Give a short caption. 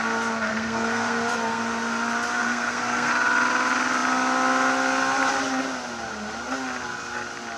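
Honda Civic Type-R EP3's four-cylinder engine at full race pace, heard from inside the cabin. The revs climb hard and drop back several times as it shifts and brakes for corners.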